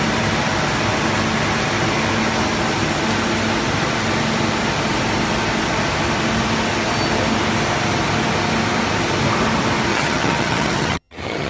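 Steady machine-shop din from CNC machines running on the shop floor: an even hiss-like noise with a faint low hum. It cuts out for an instant near the end and comes back a little quieter.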